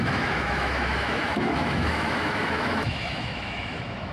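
Street traffic: a single-deck bus driving off along the road with its engine running, with a sharp knock nearly one and a half seconds in. The noise drops noticeably a little over two and a half seconds in.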